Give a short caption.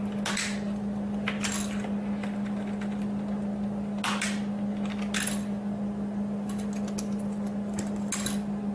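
Eclectus parrot prying keycaps off a computer keyboard with its beak.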